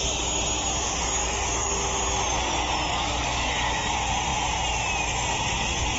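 Handheld electric router running with a high whine while cutting a hinge mortise in a door jamb, then switched off; its pitch falls steadily over about three seconds as the motor spins down.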